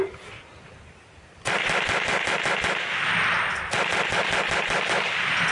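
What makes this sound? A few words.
rifle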